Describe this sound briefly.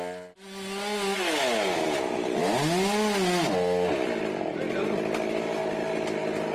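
Gas chainsaw being run by a climber at the top of a tree trunk, its engine revved up to a held high pitch and dropped back over and over as it cuts, with three short breaks.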